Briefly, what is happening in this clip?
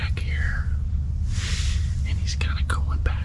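A man whispering, breathy and hushed, over a steady low rumble.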